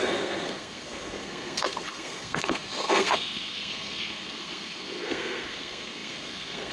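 Handling sounds aboard a small rowing boat: a few sharp knocks and clicks, clustered about one and a half to three seconds in, over a low outdoor background.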